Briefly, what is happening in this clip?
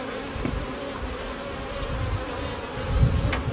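Honeybees buzzing steadily around an open queen-rearing starter colony.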